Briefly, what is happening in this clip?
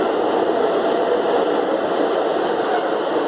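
A GWR Class 150 Sprinter diesel multiple unit running close past the platform as it draws into the station.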